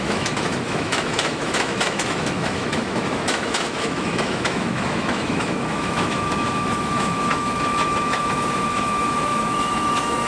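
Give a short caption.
NYC Subway R160 train passing on elevated track.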